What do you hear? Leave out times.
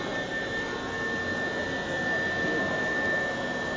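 Steady machinery hum and hiss with a steady high-pitched whine running through it.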